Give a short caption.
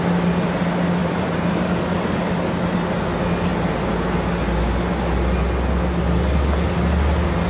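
Amtrak bi-level passenger train pulling out and rolling past: a steady rumble of wheels on rail under a low, even drone, the rumble growing heavier as the train picks up speed.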